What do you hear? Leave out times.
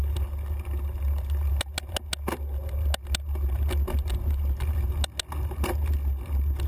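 Heavy low rumble of wind and trail vibration on a bike-mounted camera as a mountain bike rides over dirt singletrack.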